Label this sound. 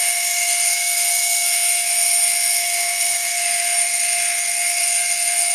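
bandsaw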